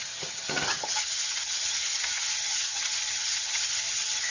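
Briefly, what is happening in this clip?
Diced turnip stems and leaves sizzling in a nonstick frying pan, stirred with a spatula that scrapes across the pan several times.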